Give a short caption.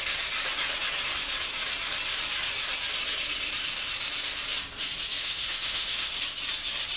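Sandpaper rubbed by hand in quick back-and-forth strokes over an etched Damascus steel knife blade, taking the black etch oxide off the surface to bring out the pattern.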